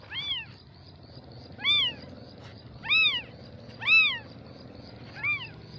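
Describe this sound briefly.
Baby kittens mewing.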